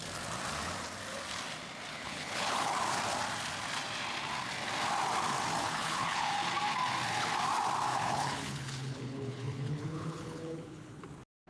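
Small hatchback driven in tight circles on asphalt, its tyres squealing and scrubbing, loudest from about two and a half to eight and a half seconds in. Toward the end the car's engine note comes through more plainly.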